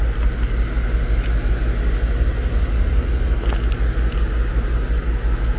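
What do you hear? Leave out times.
1.5-ton Lennox heat pump outdoor unit running in cooling mode, a steady low hum from its compressor and condenser fan. Now and then metal clinks and rattles of brass refrigerant fittings and hand tools being handled close by.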